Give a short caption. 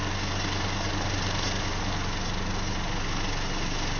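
Leonardo AW189 twin-turboshaft helicopter climbing away after take-off: a steady low rotor drone over engine noise. It gradually fades as the helicopter draws off.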